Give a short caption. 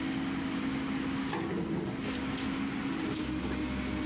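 Hydraulic excavator's diesel engine running steadily under work.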